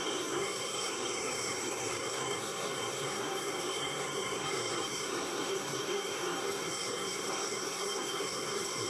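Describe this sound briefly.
Metal lathe running with a steady whine of several tones while a boring bar cuts inside a steel bush under flowing coolant, opening the bore to about an inch.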